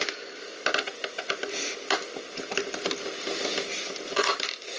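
A few small sharp clicks and taps from handling a film camera's small metal and plastic parts while it is being taken apart, with a closer group of clicks near the end.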